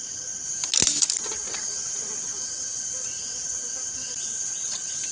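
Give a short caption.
Insects droning steadily in a high continuous chorus.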